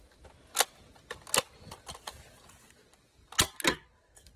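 Sharp plastic clicks from a modified Nerf dart blaster being handled and readied, then two louder sharp cracks about a third of a second apart, a little after three and a half seconds in, as it is fired at a can.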